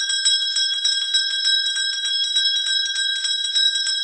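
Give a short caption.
A high-pitched bell ringing rapidly and continuously.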